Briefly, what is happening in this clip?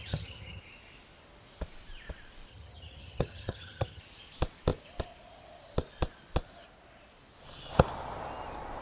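Scattered sharp knocks.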